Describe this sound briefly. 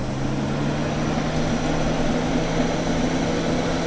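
Motorhome roof vent fan (Fan-Tastic Vent) switching on and spinning up.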